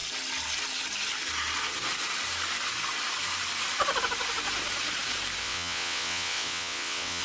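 Boiled, chilled pork mask deep-frying in a wok of hot vegetable oil: loud, steady sizzling and bubbling that cuts off suddenly near the end.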